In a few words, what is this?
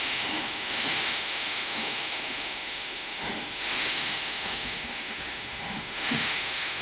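steam locomotive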